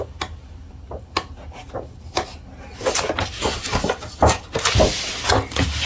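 Paper pages of a coloring magazine being turned and handled: a few soft taps and rustles at first, then a busier stretch of page rustling with several sharp little ticks in the second half.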